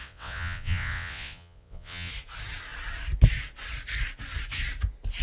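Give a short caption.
Small cardboard Topps Tier One card boxes being shuffled on a tabletop.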